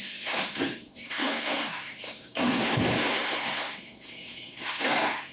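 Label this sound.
running water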